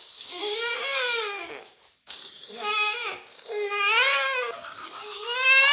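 A young child crying in several long, wavering wails, with a brief pause about one and a half seconds in.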